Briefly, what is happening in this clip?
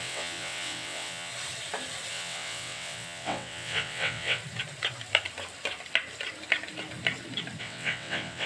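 Spice masala sizzling in oil in a steel kadai.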